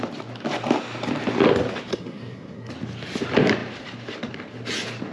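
A cardboard product box being handled and turned over: cardboard rubbing and scraping with a few short knocks, the sharpest about three and a half seconds in.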